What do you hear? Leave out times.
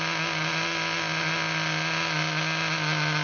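Small nitro glow engine of a radio-controlled monster truck running at a steady speed, its pitch holding constant.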